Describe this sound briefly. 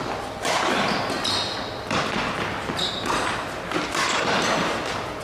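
Badminton rally.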